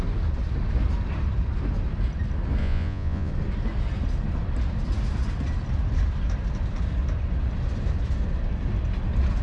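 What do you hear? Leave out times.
Freight cars of a long Norfolk Southern manifest train rolling past in a steady rumble, the wheels clacking over rail joints.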